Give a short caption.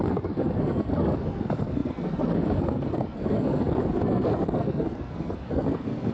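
Wind buffeting the microphone in uneven gusts.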